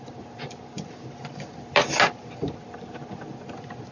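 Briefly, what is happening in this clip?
Small handling noises of a plastic display base and a caulk tube being handled on a desk, over a faint steady hum.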